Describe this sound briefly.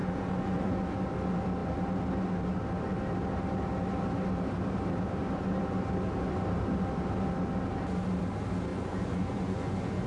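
Steady vehicle engine drone with a few held tones over a low rumble.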